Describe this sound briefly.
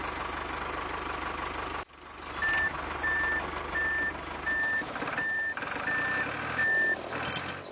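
A vehicle engine running steadily, cutting out briefly a few times.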